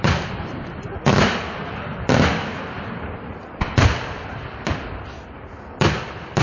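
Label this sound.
fireworks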